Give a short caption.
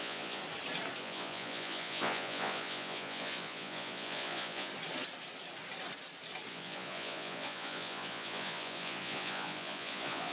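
Automatic cartoning machine running at speed: a steady mechanical clatter of many quick clicks and knocks from its conveyor and carton-handling mechanism.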